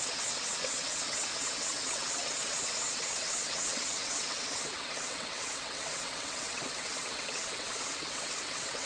Hualong Ln., 埔里鎮成功里 - Headwaters of the river
Cicada sounds, Bird sounds, stream, Headwaters of the river
Zoom H2n MS+XY
Puli Township, 華龍巷, 8 June 2016